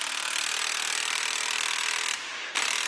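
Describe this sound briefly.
Cordless impact wrench running on the forcing screw of a ball-joint press, pressing a new compliance bushing into a control arm.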